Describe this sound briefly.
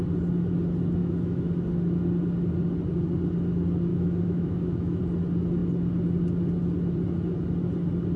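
Steady cabin drone of a Boeing 737-800 in cruise, heard from a window seat over the wing: its CFM56-7B turbofans and the airflow make an even rumble with a constant low hum.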